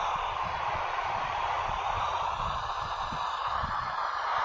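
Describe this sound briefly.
FM receiver noise from a Kenwood TH-D72A handheld radio's speaker mic: a steady, loud hiss of static with squelch open on the SO-50 satellite downlink, the satellite's signal not coming through clearly.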